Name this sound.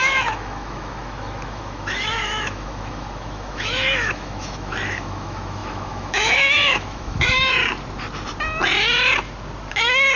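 cat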